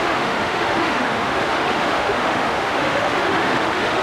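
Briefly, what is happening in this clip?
Steady rush of running water from a small waterfall pouring over rocks into a pool.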